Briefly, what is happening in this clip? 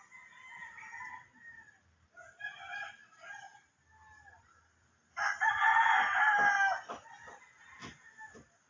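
Roosters crowing, several drawn-out crows one after another, some fainter and more distant.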